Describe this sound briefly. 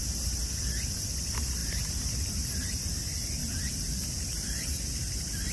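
Outdoor ambience of insects trilling steadily at a high pitch.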